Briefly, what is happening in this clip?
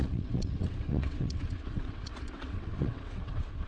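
Wind buffeting the microphone of a camera riding on a mountain bike moving along a dirt trail.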